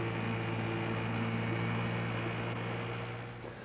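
Boat engine running steadily at a constant pitch over a wash of water noise, fading out near the end.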